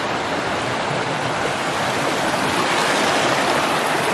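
Small rocky mountain brook running over rocks and little cascades: a steady rush of water.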